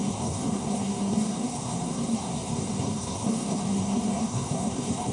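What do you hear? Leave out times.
A DIY mini mill, its spindle driven by a treadmill motor, runs steadily while a small end mill cuts an aluminium plate.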